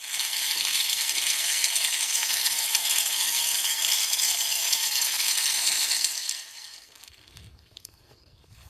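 Tripod spin-cast feeder's motor spinning its spinner plate and flinging out feed in a loud, steady rattling spray for about six seconds, then stopping: a successful test run of the feeder.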